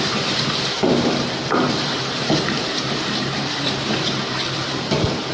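Chopped onions sizzling in hot oil in a metal pot while being stirred, the spatula scraping and knocking against the pan a few times.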